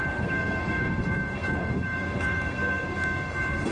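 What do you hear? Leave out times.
CSX diesel freight locomotive rumbling as it approaches at the head of a train.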